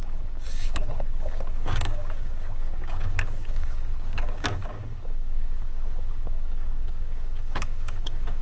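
Steady low rumble of a sailing yacht moving slowly up to a mooring into the wind, with scattered short knocks and splashes as a boat hook reaches over the bow for the mooring ball.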